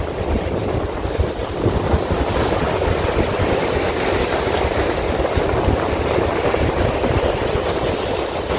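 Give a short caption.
Sea waves breaking and washing in foam over shoreline rocks, with strong wind buffeting the microphone as a low rumble.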